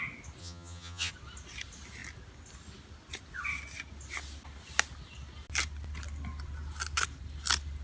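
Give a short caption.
Knife cutting and peeling the bark-like skin off cassava roots: irregular sharp cracks and snaps as the peel splits away. Birds chirp now and then in the background, over a low steady rumble.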